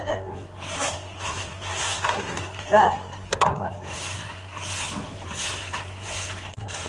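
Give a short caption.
Broom sweeping loose debris across the steel floor of a truck's cargo bed.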